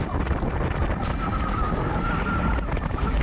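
Mountain bike riding down a dirt forest trail: tyres rumbling over the ground and the bike rattling and clicking over bumps, with wind on the microphone.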